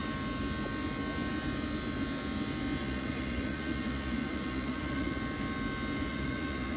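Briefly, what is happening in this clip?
Steady machinery hum with several constant high whining tones above it, the drone of running equipment in a mechanical room.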